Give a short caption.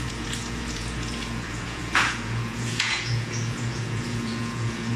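Chopped garlic sizzling in hot cooking oil in a frying pan, with scattered small crackles over a steady low hum.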